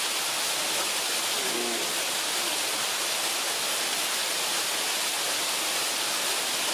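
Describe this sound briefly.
Steady rushing hiss of running water, with faint human voices a few times.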